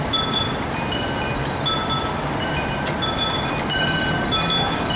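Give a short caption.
Wind chime ringing irregularly, its metal tubes sounding a few fixed notes at random over and over.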